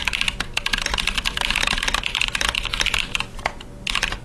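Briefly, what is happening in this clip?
Fast typing on a 60% mechanical keyboard: an aluminum Tofu case with a steel plate, Krytox 203g0-lubed NovelKeys Blueberry tactile switches and blank PBT Cherry-profile keycaps.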